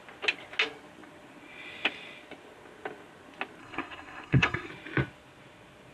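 Clicks and knocks from a record turntable being set going for a 45 rpm single, as the platter spins up and the tonearm is moved across. There are two heavier, deeper thumps near the end.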